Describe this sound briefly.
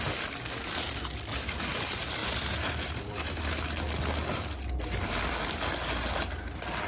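Packing paper and tissue paper crinkling and rustling as hands unwrap them, with a few brief pauses.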